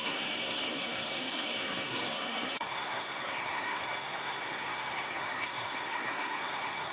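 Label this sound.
TIG welder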